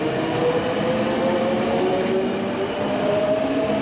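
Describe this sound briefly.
Hankyu 8300 series (early batch) Toyo Denki GTO-VVVF inverter sounding as the train pulls away. A steady low hum gives way to a stack of whining tones that climb in pitch in stages as the train accelerates, under rail running noise.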